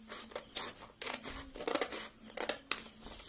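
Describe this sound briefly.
Scissors cutting through a sheet of paper.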